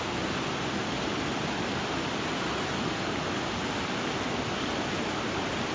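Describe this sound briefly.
River whitewater rushing steadily over rock ledges at a small waterfall.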